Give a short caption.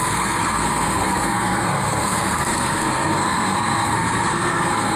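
Upright vacuum cleaner running steadily as it is pushed over carpet, a constant motor whine with rushing air.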